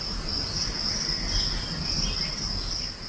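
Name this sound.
insects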